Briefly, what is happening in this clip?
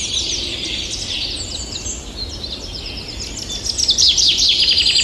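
Woodland birdsong from several birds: quick chirps and trills overlapping over a low steady rumble.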